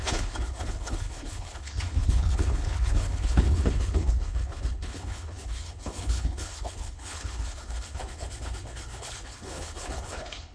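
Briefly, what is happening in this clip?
Hand-sanding a key scratch in car paint with 800-grit sandpaper: repeated rubbing strokes, the paper catching and dragging on the raised, uneven edges of the scratch.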